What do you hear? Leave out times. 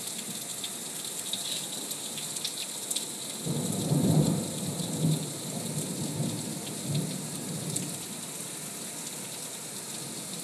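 Thunderstorm: steady rain falling.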